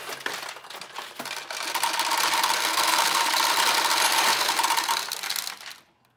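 Vintage pachinko machine paying out after a ball lands in a winning pocket: steel balls rattle in, then pour into the tray in a loud, dense clatter for about three seconds, with a steady ring under it. The clatter stops suddenly near the end.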